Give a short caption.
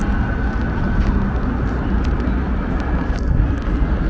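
Steady low rumble of city background noise, with a few faint light clicks.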